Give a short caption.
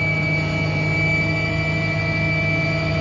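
Cockpit noise of a twin-turbine helicopter in cruise flight. A steady turbine whine at several pitches sits over a low, even rumble from the engines and rotor.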